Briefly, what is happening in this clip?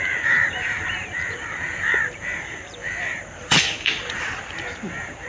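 Birds calling over and over in the background.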